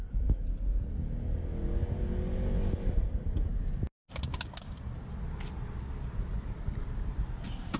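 GMC Denali's V8 pulling under hard acceleration, heard from inside the cab, its pitch rising as it revs toward about 3,300 rpm; it cuts off abruptly about four seconds in. Then a few knocks and thuds as a tyre is shifted on the back seat.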